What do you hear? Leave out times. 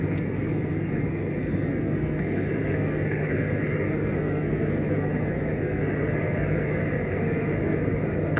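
Fire apparatus diesel engine running steadily at low revs, heard close to the camera mounted on the truck.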